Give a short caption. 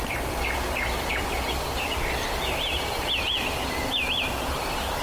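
Small birds chirping and calling in quick short notes, some in fast runs, over a steady low rumble of background noise, with an occasional faint knock.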